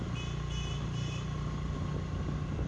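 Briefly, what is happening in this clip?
A motor scooter riding along: a steady loud rumble of engine and wind on the microphone, starting after a moment of silence.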